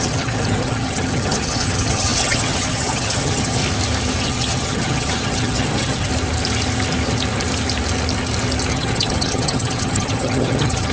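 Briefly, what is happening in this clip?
Flour-coated flounder deep-frying in oil at about 190 °C: a steady, vigorous sizzle with many fine crackles as the moisture in the batter and fish boils off.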